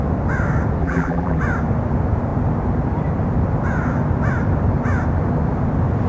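A bird calling in two series of three short calls, each about half a second apart, over a steady low background noise.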